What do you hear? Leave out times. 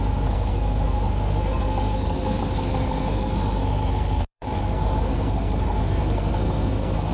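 Kirovets K-700 tractor's diesel engine idling steadily just after being started, a deep even rumble with a steady hum on top.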